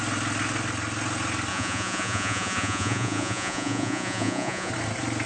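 Toyota Land Cruiser troop carrier's engine running steadily at low speed with an even pulsing beat, the vehicle rolling slowly up close.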